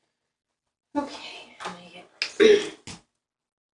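Speech only: a person talking briefly, ending with a clear "thank you".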